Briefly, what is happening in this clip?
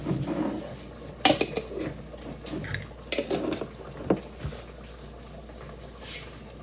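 Glass sauce jars clinking and knocking as they are handled.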